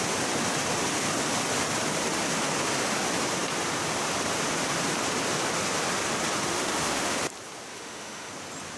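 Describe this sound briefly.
A fast-flowing mountain creek, a steady loud rush of water.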